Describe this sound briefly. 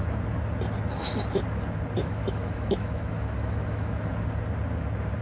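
A low, steady rumbling drone with a few faint ticks.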